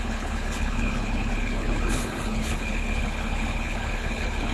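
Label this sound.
wheel loader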